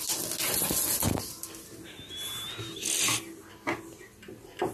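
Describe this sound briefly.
Cotton cloth rustling and tailor's chalk scraping as fabric pieces are marked and handled on a table.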